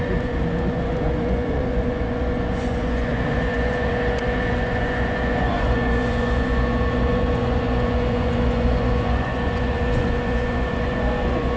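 Fire engine's diesel engine running at steady revs: a constant hum with a steady tone that does not rise or fall.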